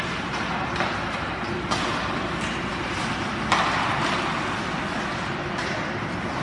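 Ice hockey play in an indoor rink: skates scraping the ice and sticks clacking on the puck in a few sharp hits, the loudest about three and a half seconds in, over the rink's steady hum.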